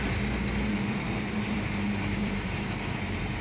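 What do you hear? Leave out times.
Vehicle engine running as the vehicle drives slowly, heard from inside the cab. It is a steady low hum whose pitch shifts a few times with engine speed.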